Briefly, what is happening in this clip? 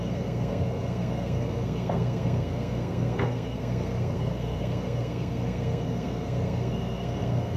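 Woodshop machinery running with a steady hum.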